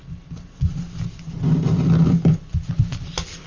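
Origami paper handled and creased by hand on a tabletop: irregular soft rustling and crinkling, with dull knocks of hands and paper against the table. The handling grows louder about one and a half seconds in.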